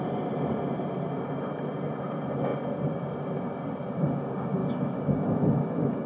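Steady low rumble of a car driving on a paved road, tyre and engine noise heard from inside the cabin.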